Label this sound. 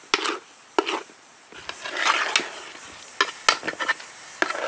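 ladle stirring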